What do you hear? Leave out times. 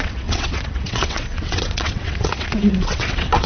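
Footsteps crunching and scuffing along a gravel and paved towpath as a small group walks into a concrete underpass, over a steady low rumble.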